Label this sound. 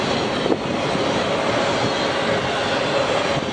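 freight train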